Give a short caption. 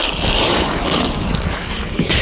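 Wind buffeting the microphone with a low rumble, over the crinkling and rustling of plastic bags and packaging being handled and pulled open.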